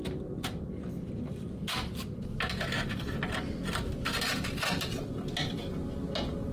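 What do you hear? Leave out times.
Light clicks, taps and short scrapes of hands and a small tool working on a carbon road bike frame.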